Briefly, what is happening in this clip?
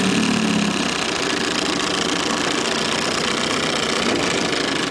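1967 Evinrude Fisherman 6 hp two-stroke twin outboard motor running under way.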